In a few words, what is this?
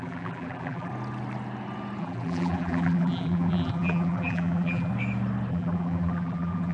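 motor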